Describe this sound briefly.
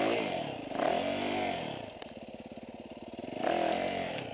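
Yamaha dirt bike engine revved in repeated short bursts.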